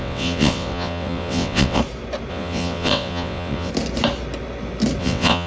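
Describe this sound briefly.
Kitchen knife slicing a red onion on a plastic cutting board.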